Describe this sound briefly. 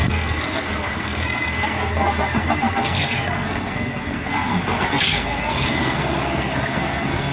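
Suzuki 175 outboard motor running as a speedboat pulls away, a steady low engine hum, with a few short bursts of hiss and a couple of sharp knocks over it.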